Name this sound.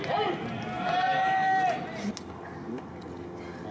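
baseball mitt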